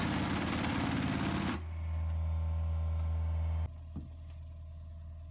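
Hydraulic vibratory pile driver on a John Deere mini excavator's arm running as it pushes a vinyl sheet pile into the ground, a loud dense rattle that stops sharply about two seconds in. The excavator's diesel engine then runs on steadily, dropping suddenly to a quieter idle about four seconds in.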